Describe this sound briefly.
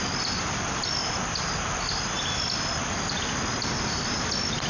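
Crickets chirping, short high chirps repeating irregularly over a steady low background rumble.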